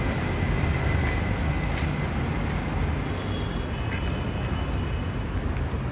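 Steady low rumble of outdoor urban background noise, with a faint high steady tone through the first half and a few faint clicks.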